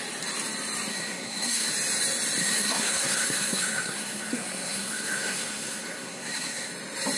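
Steady hiss of outdoor background noise, with a few faint clicks of a steel socket wrench being worked on a motorcycle's oil drain bolt.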